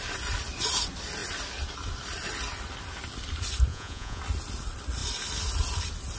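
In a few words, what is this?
garden hose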